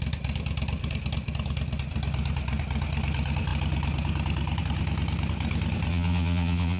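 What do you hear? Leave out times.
2007 Honda VTX 1300R's V-twin idling steadily through straight Muzzy exhaust pipes, a loud, deep, pulsing exhaust note.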